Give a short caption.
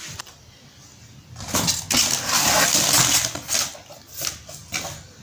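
Rustling and scraping of cardboard and paper packing as thin wooden clock boards are lifted and shifted in their box, with a few light knocks.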